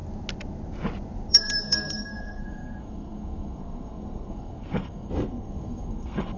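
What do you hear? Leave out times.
Steady low road and engine noise of a car driving along a street, heard from inside the cabin.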